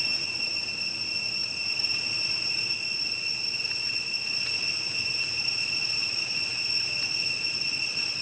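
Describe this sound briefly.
Insects droning in one steady, unbroken high-pitched tone with overtones above it.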